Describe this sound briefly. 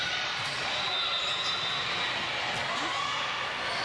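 Indoor volleyball rally in an echoing gym: many voices calling and chattering.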